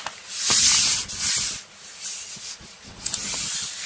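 A hand sweeping over the fabric of an inflatable camping mattress, giving a few separate soft rustling swishes.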